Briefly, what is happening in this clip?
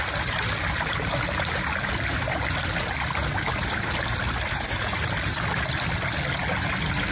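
Water trickling and splashing over a Nevada Dome Rock boulder fountain, a steady running-water sound that grows gradually louder.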